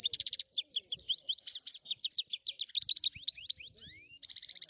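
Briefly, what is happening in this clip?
European goldfinch singing: long runs of fast twittering notes, rapid trills and quick pitch glides.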